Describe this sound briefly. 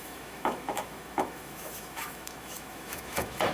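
Plastic push-pin retainers on a car's radiator shroud being pried up and popped out with a metal forked trim tool: scattered sharp clicks and snaps.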